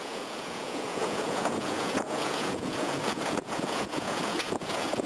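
Strong gusting windstorm wind blowing over the microphone: a loud rushing noise that wavers in strength.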